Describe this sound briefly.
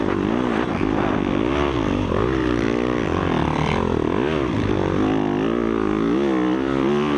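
Yamaha YZ motocross bike's single-cylinder engine revving hard as it is ridden around a dirt track, its pitch rising and falling constantly with the throttle.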